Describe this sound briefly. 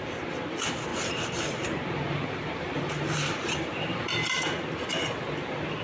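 A kitchen knife clinking and scraping on a steel plate while slicing a soft sponge cake: a few light taps and scrapes.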